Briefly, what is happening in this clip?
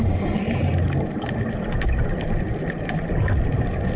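Scuba diver breathing through a regulator underwater, four breaths.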